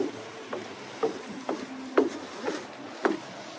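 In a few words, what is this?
footsteps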